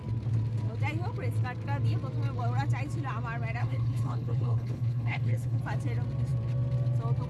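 Steady low engine drone of a small open passenger vehicle under way, with a woman talking over it.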